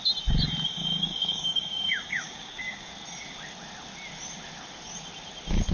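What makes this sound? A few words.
birds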